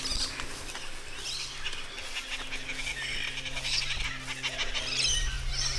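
A large flock of white cockatoos making harsh, overlapping calls as it takes off from a lawn and flies away.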